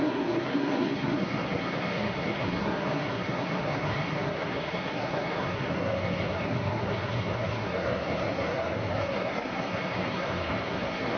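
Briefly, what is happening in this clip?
Ramp noise during an Airbus A320 pushback: the airliner's steady jet whine and rush, with the pushback tug's engine rumbling underneath and shifting in pitch a few times.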